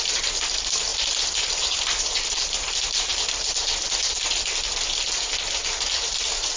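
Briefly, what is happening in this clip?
Gentle rain on window glass: a steady, high hiss with a dense patter of small drops ticking throughout.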